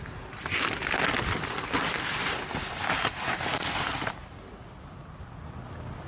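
Crinkling and rustling of a mini greenhouse's plastic mesh cover as it is handled and pulled open, irregular and crackly, stopping suddenly a little past four seconds in.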